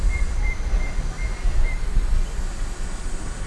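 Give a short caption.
Outdoor ambience at a cricket ground: a heavy, uneven low rumble of wind on the microphone under faint distant voices.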